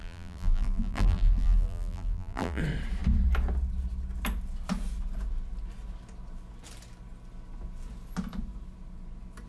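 Hard-plastic tool carry case being unlatched and opened on a wooden table: a sharp plastic knock about half a second in, a second knock a couple of seconds later, then lighter clicks and handling of the contents.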